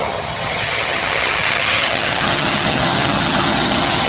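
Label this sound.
surf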